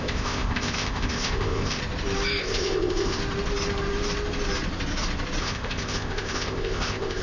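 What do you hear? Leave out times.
Steam locomotive under way, heard from the cab.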